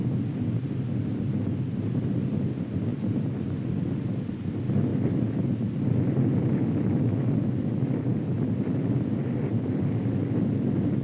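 Deep, steady rumble of a nuclear test explosion on an old film soundtrack, growing a little louder about five seconds in as the fireball flashes.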